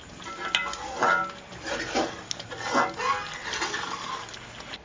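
A slotted metal spoon stirring and scraping thick masala in a metal pot, with repeated scrapes and knocks against the pan, a few ringing briefly. The masala has been fried down until the oil separates.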